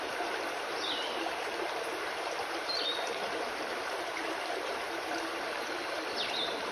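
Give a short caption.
Shallow rocky creek flowing steadily over stones.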